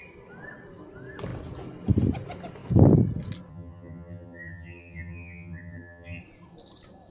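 A rush of bird wings flapping about one and a half to three and a half seconds in, with two loud flaps, as the feeding birds fly up from the grain. Short chirping calls from small birds come and go around it, most of them in the second half.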